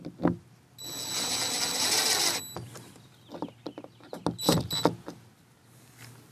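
Small power driver driving screws: one steady high whine lasting about a second and a half, then a shorter burst about four and a half seconds in, with handling clicks and knocks between.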